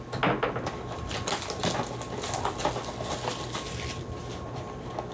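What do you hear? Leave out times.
Cardboard trading-card blaster box being handled and opened by hand: scattered rubbing, scraping and tapping of cardboard.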